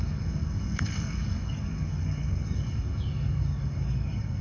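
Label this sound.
golf shot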